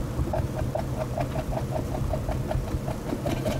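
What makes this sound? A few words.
brush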